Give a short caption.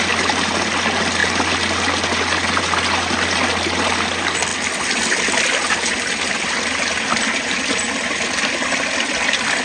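Small forest creek trickling and splashing over rocks in a steady rush of water.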